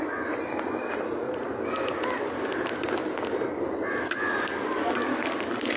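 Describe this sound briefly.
Birds calling over a steady, high-pitched insect drone.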